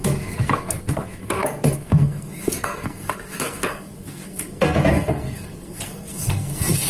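Hands scraping and knocking around inside a plastic mixing bowl, gathering the last of the dough, in a run of light knocks and clatter; a louder knock about five seconds in.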